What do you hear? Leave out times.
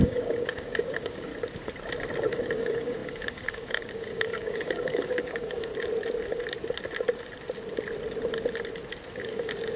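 Muffled underwater sound picked up by a Rollei camera filming below the surface.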